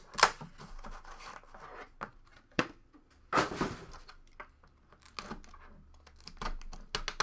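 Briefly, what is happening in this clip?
Plastic shrink wrap crackling and tearing as hands strip it off a sealed trading-card box, mixed with light knocks and scrapes as the box is handled.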